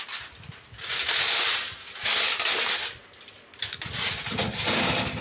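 Aluminium foil crinkling and rustling in several bursts as a foil-covered pan is handled and set on an oven rack.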